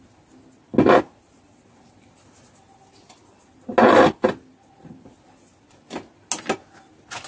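Handling noises as a pillar candle is picked up and stood on a glass counter: two short loud bursts of noise, about three seconds apart, then a few light clicks near the end.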